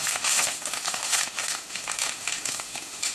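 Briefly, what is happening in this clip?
Sheets of A4 paper rustling and crinkling in quick, irregular crackles as they are handled and folded.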